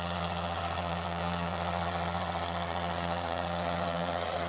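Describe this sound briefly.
John Deere 6520 tractor engine running steadily under load as it pulls a tine cultivator through the soil.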